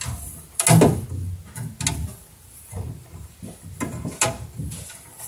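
Stiff insulated copper building wire being handled and bent into place by hand, making scattered light clicks and ticks, with sharper clicks about half a second in and near the end.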